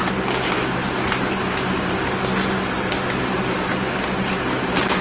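Xtra Flamin' Hot Cheetos bags being handled and reached into: scattered faint crinkles and crackles, with a short cluster of sharper crackles about four and a half seconds in, over a steady low hum.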